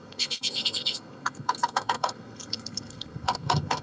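An adhesive (sticky) pen's tip scratching on paper in several quick groups of short strokes while it is being tested to see whether it flows.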